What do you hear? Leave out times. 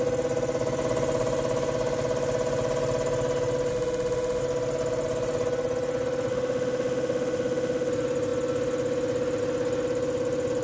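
NTS300 common rail injector test bench running a Bosch injector at 160 MPa rail pressure and 800 rpm pump speed: a steady mechanical drone with a fast, even ticking from the injector firing.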